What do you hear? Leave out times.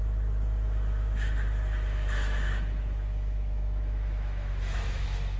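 Heavy dump truck's diesel engine running steadily.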